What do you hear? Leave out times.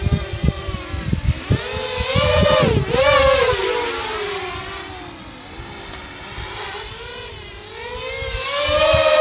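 250-size FPV racing quadcopter's motors and propellers whining as it flies past, the pitch rising and falling with the throttle.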